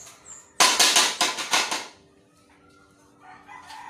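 Rooster crowing: a loud, harsh stretch of about a second starting about a second in, then a fainter call falling in pitch near the end, over a faint steady hum.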